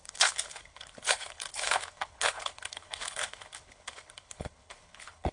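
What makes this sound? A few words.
card wrapper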